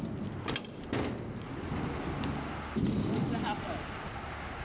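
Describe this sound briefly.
Stunt scooter riding on concrete ramps: the wheels rumble in rolling stretches, broken by many sharp clacks and thuds of landings and of the deck and bars hitting the concrete.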